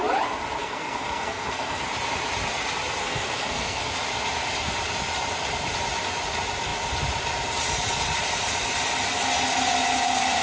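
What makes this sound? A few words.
sawmill motor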